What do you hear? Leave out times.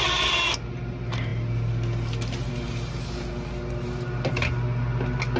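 Hand tools working on a truck's sway bar link end and bushing bolts as they are tightened: scattered metallic clicks and knocks.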